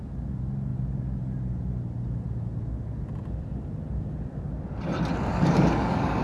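Low steady hum of an idling motor vehicle engine, joined about five seconds in by a louder rushing noise.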